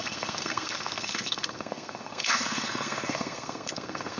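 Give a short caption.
Water splashing and trickling along the hull of a moving boat, over a steady low running motor.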